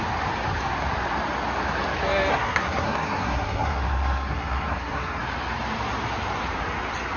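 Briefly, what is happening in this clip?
Street traffic: a car passes close by.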